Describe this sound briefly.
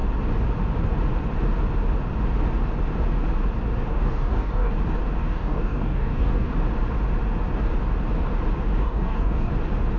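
Steady road noise of a car cruising at freeway speed: tyre and wind noise with a deep low rumble, holding an even level throughout.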